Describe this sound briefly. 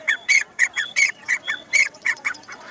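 Caged birds calling.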